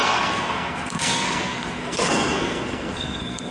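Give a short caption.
Badminton rally: rackets striking a shuttlecock, each hit a sharp crack that rings on in the echoing sports hall.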